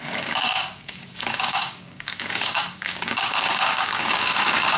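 Chocolate chips pouring from their bag into a measuring cup, rattling in a few short spurts and then in one longer pour.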